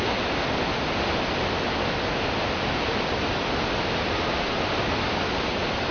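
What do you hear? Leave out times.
Chitrakoot Falls, a very wide waterfall on the Indravati River in heavy flow, rushing with a steady, even noise.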